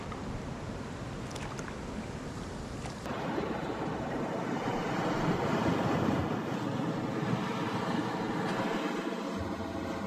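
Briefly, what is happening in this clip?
Whitewater rapids rushing around an inflatable kayak as it runs down a rocky drop: a dense, steady noise of churning water, with wind on the microphone.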